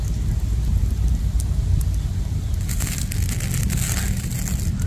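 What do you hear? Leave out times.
Open wood cooking fire crackling, with irregular sharp pops.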